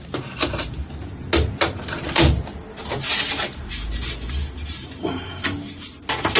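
Light wooden knocks and rubbing as a long wooden board is handled and shifted on a miter-saw table, with a few louder knocks, the main ones about one and two seconds in and a pair near the end.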